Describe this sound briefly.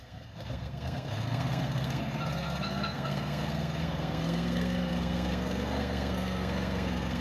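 Heavy off-road truck engine labouring in deep mud, its revs rising and falling in long surges as the driver works the throttle.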